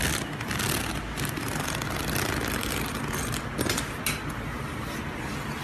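Chunky molded-tooth zipper on a parka being pulled down, with fabric rustling and a single sharp click a little before four and a half seconds in as the front comes apart. A steady low hum runs underneath.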